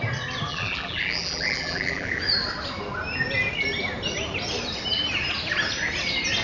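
White-rumped shama (murai batu) singing: a dense, unbroken stream of quick whistles, trills and sweeping phrases.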